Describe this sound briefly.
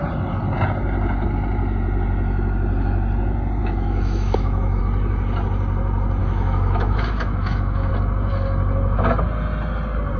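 Diesel engines of a JCB 3DX backhoe loader and a Swaraj tractor running with a steady low drone, with scattered short knocks and scrapes as the loader bucket digs into the soil.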